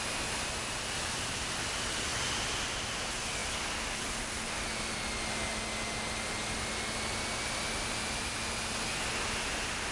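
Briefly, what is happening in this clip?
Radio-control airplane heard from a camera on board in flight: its motor and propeller give a thin whine that drifts slowly up and down in pitch, under a loud, steady rush of wind over the camera.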